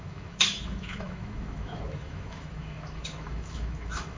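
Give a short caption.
A person chewing and biting raw vegetables and sticky rice, with wet mouth smacks and small crunchy clicks.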